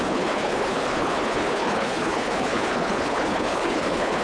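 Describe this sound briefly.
Shallow rocky mountain stream tumbling over small cascades between boulders: a steady, unbroken rush of water.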